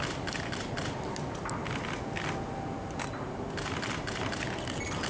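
Busy station platform ambience: a steady low rumble with scattered sharp clicks and taps at irregular intervals, while a train approaches in the distance.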